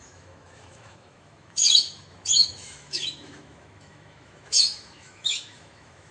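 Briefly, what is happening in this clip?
Caged Java sparrows calling: about seven short, sharp, high chirps spread through, some in quick pairs.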